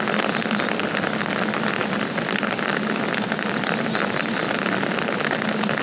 New Paltz, NY, USA - Rain Under Trees
The trees in front of College Hall at SUNY New Paltz are a great gathering area for students to gain some shade from the sun. This recording was taken during a rainy day to capture the natural sounds surrounding College Hall. The recording was taken using a Snowball condenser microphone, under an umbrella, and edited using Garage Band on a MacBook Pro.